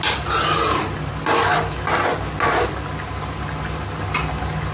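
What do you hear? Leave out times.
A metal spoon stirring and scraping in a metal kadai of simmering curry gravy.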